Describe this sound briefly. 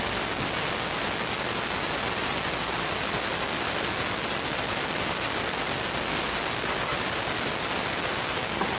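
A steady, even rushing hiss with no breaks, like heavy rain.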